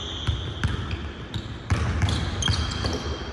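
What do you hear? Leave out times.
A basketball dribbled on a hardwood gym floor in quick, irregular bounces.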